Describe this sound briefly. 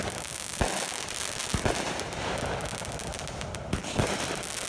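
Brothers 'Blonde Joke' 500-gram consumer firework cake firing shot after shot.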